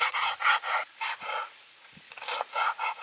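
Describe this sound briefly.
Chef's knife cutting through crisp deep-fried pork knuckle skin, crunching and crackling in four bursts, with the blade knocking on the wooden cutting board.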